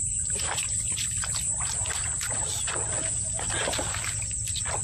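Marsh chorus of frogs calling in many short, rapid croaks, over a steady high-pitched insect whine.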